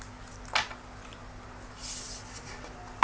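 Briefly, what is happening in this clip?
Tarot cards being handled.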